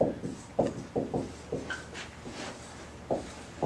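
Dry-erase marker writing on a whiteboard: a series of short, separate strokes and scrapes of the felt tip against the board as a word is written out.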